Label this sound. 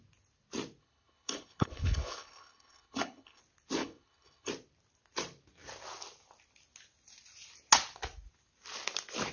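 slime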